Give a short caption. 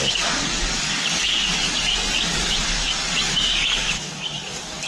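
A flock of young meat-chicken chicks peeping, many short high chirps overlapping continuously.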